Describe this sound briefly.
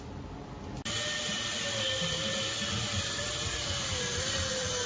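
Pneumatic cut-off wheel cutting a notch into a steel chassis frame rail.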